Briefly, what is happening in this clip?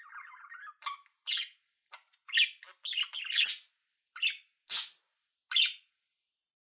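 Budgerigars chattering: a run of quick chirps and sharp squawking calls over softer warbling chatter.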